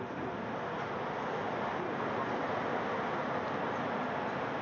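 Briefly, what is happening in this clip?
Inside a Korail Gyeongchun Line electric commuter train coming to a stop at a station.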